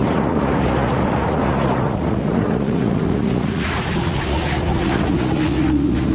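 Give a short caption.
Sport motorcycle engine running at speed under heavy wind rush, as heard from an onboard riding mic.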